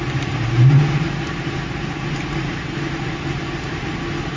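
Galaxy-Jet X 6090 flatbed UV printer running with a steady low hum, swelling briefly louder about a second in.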